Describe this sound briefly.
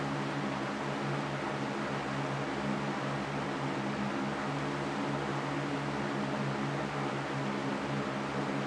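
Large wire-caged floor fan running steadily: a constant rush of air over a low motor hum.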